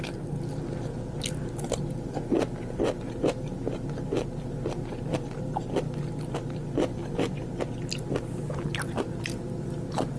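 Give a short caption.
Close-miked chewing and biting of a sub sandwich and curly fries, with sharp crunchy mouth clicks at irregular intervals.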